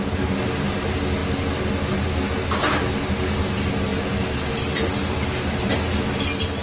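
Steady low hum of a restaurant kitchen's gas wok range and ventilation, with a brief clatter about two and a half seconds in and a few faint ticks later.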